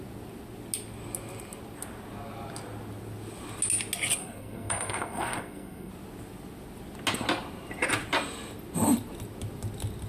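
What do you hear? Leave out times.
Small metal parts of a disassembled Magnum Atlantic lock cylinder clicking and clinking as driver pins are taken out with steel tweezers. A couple of single sharp ticks come first.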